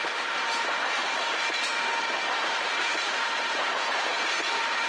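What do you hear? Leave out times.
Freight train cars rolling past at steady speed, the wheels clicking and clattering on the rails.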